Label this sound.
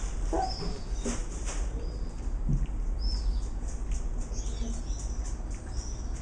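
puppy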